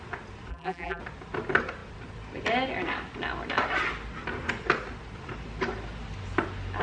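Light clatter and knocks of small objects being picked up and moved around in a car's back seat, with short snatches of indistinct voice between them.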